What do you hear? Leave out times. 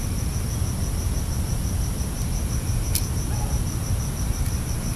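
Crickets trilling continuously in a high, steady pulsing chirr, over a low steady rumble, with a few faint clicks.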